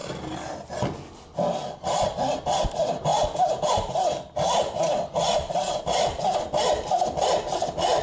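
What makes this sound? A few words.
frame saw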